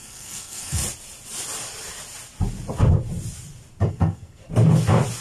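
A plastic bag crinkles, then come a few knocks and thumps as the bottom freezer of a refrigerator is opened and things are moved inside it.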